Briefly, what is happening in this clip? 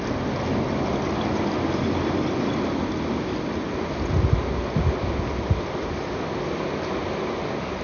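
Gasoline pouring steadily from a plastic fuel jug into a lawn mower's fuel tank.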